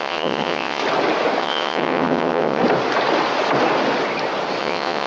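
Water splashing and sloshing as several men wade through the shallows around a wooden rowboat, with a louder surge of splashing about one and a half seconds in. A few short, high chirps sound now and then.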